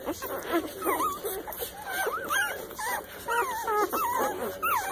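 Newborn puppies squeaking and whimpering as they nurse, many short thin cries that rise and fall in pitch, some overlapping.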